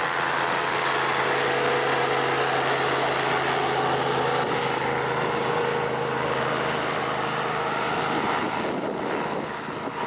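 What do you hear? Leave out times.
Christy 463 PC hovercraft running past, its caged thrust propeller and engines making a steady drone, with gusty wind buffeting the microphone.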